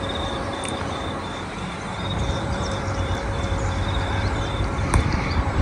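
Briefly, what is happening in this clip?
An insect chirping.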